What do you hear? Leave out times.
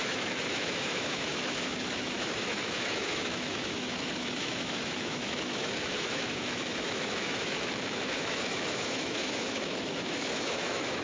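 Heavy, steady wind rush over the rider's camera at highway speed on a Honda CBR954RR, with the bike's inline-four engine running as a faint steady note beneath the wind.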